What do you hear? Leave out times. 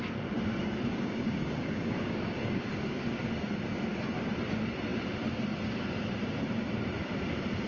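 Koleje Mazowieckie EN57AL electric multiple unit running along the platform close by, a loud steady rumble of wheels on rail with a faint whine.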